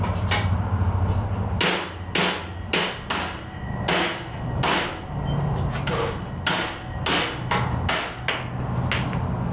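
Hammer blows on a chisel driving the bushing out of a 1977 Chevy El Camino front upper A-arm held in a bench vise: about a dozen sharp strikes in uneven bunches, starting about one and a half seconds in. The bushing has already broken free and is moving out.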